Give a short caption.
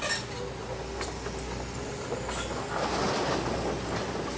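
Kobelco SK200 hydraulic excavator's diesel engine running steadily under load, with a constant low hum and hydraulic tone. Scattered clanks and scrapes come as the bucket digs into the soil.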